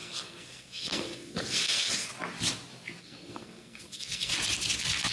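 Head massage heard close up: a single sharp click about half a second in, a breathy rush, then a fast run of crackling scratches as fingers rub through the hair and over the ear.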